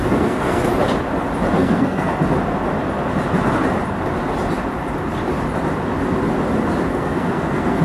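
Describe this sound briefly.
Keio 9000 series electric train running at speed, heard from inside the carriage: steady rolling noise of wheels on rail with occasional short clicks.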